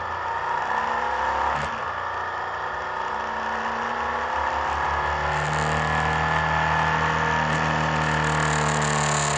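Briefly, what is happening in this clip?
Motorcycle engine running through a series of bends on a downhill road.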